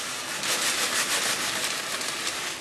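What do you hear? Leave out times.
Crushed butter-biscuit crumbs pouring and being shaken out of a plastic freezer bag into a plastic bowl, the bag rustling and crinkling.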